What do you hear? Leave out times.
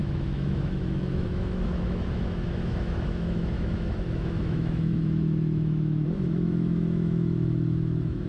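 Yamaha YZF-R3 parallel-twin engine running at steady highway cruising speed under the rider.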